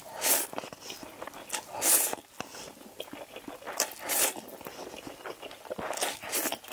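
Instant noodles being slurped from a cup in a series of short, sharp slurps, with mouth and chewing noises between them.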